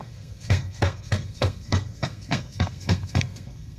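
A quick run of about a dozen sharp knocks on a wooden tabletop, roughly three a second and unevenly spaced, like something being tapped or bumped against the desk.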